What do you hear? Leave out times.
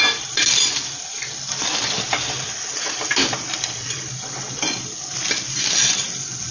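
Urad dal vadas sizzling in hot oil in a nonstick kadai, with a slotted metal spatula clinking and scraping against the pan as they are lifted out.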